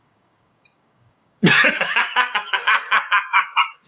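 A man laughing: after a second and a half of silence, a run of short bursts at about five a second that grows weaker toward the end.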